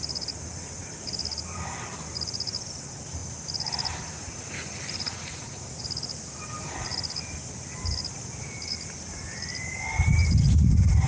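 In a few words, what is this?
bird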